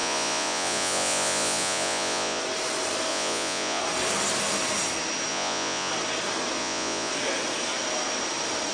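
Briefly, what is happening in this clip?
CNC horizontal boring mill running a turning cut on a steel workpiece.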